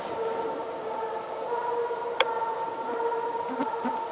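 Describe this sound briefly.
Russian hounds giving voice on a hare's trail at a distance: a drawn-out, wailing howl that runs on almost without a break, shifting a little in pitch now and then.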